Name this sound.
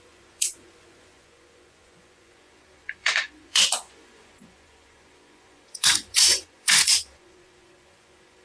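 switch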